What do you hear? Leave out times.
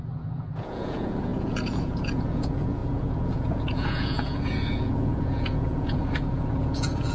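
Inside the cabin of a moving Mitsubishi Pajero: engine and road noise as the SUV drives on through an intersection.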